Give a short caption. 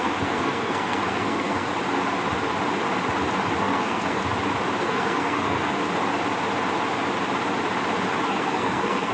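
Steady, even background noise, a hiss and rumble with no distinct events.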